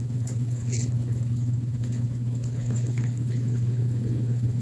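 A steady low hum, with a few faint, light clicks and taps scattered through it.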